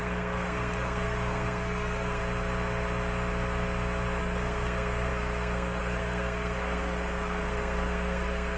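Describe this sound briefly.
Steady electrical hum with hiss and several unchanging tones, starting abruptly: the noise of an audio channel that carries no sound, as the rover television feed had no audio.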